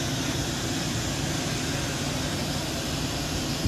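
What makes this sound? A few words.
CNC machining center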